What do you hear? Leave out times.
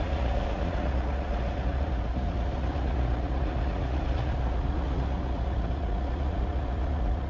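Car driving through town.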